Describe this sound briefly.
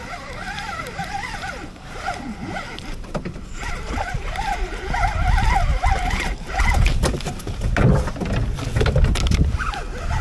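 Fishing reel being cranked, a wavering whirr that speeds up and slows with the winding.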